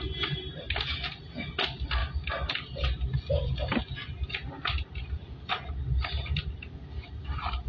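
Tape-covered paper squishies being handled and set down in a cardboard box: faint, irregular crinkles and soft clicks, several a second.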